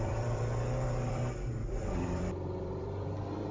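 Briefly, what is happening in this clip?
Toyota Land Cruiser's engine heard from inside the cabin, revving up and down as the truck accelerates over a dirt off-road track. The sound changes abruptly a few times where the footage is cut.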